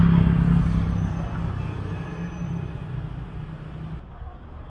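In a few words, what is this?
vehicle engine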